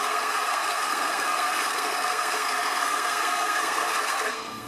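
Macap M42D espresso grinder running steadily as it grinds coffee into a portafilter, cutting off about four seconds in.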